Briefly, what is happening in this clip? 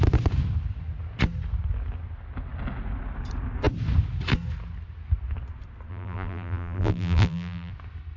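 Aerial firework shells bursting overhead: about ten sharp booms at irregular spacing, each trailing off in a rumbling echo.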